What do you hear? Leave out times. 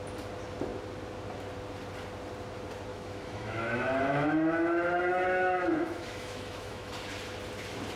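Dairy cows mooing in a barn.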